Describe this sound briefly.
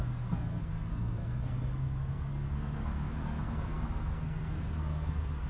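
Downtown street traffic.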